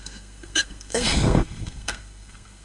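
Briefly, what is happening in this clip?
A woman's short, sudden non-speech vocal sounds.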